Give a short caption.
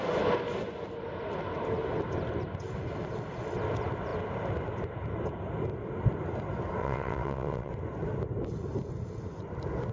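Boeing 777-300ER's GE90-115B turbofans on approach, passing low overhead with the gear down.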